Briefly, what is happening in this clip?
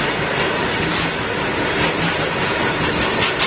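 A long freight train of loaded, tarpaulin-covered goods wagons rolling past close by, its wheels clattering steadily over the rail joints.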